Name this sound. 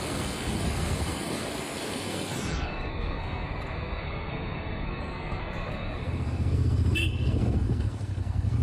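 motorcycle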